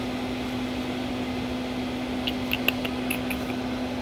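Steady machine hum holding one constant low tone, with a few faint, light clicks a little past the middle as the circuit board is handled.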